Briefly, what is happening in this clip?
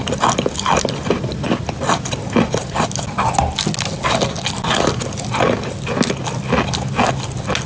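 Close-miked biting and chewing of green chalk: a dense, uneven run of small crisp crunches as the chalk breaks up between the teeth.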